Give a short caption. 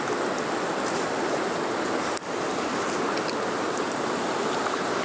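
A rocky mountain stream rushing over stones, a steady, unbroken sound of running water close by.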